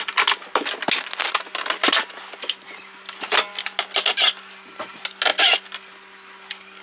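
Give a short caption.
Cordless impact driver run in about six short bursts, driving long Torx screws into pilot holes in a wooden door panel.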